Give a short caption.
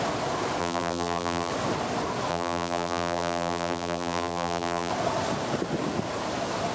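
Small boat under way: a steady rush of water along the hull and wind on the microphone, with the boat's engine running underneath.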